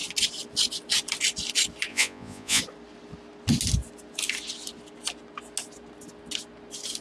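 Scissors snipping through a yellow mailing envelope in a rapid run of short, crisp cuts, with a dull thump about three and a half seconds in. After the thump comes more crisp paper rustling as the envelope is pulled open.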